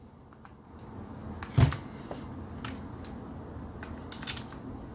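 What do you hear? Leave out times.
Hands handling a red electric drill's plastic housing and small parts on a workbench.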